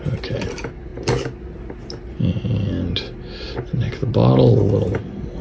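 Palette knife scraping and tapping through thick oil paint on a panel, a few short strokes in the first second and a half, followed by a man's low murmured voice sounds in the second half.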